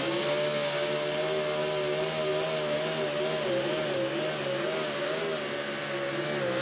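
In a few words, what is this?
tractor engine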